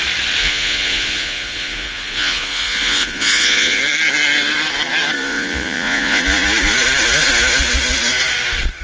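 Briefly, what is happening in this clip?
A 2005 Suzuki RM250 two-stroke motocross bike's engine, heard up close from the bike, revving up and down continuously as it is raced over a dirt track.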